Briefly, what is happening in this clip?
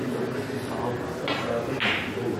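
A snooker shot.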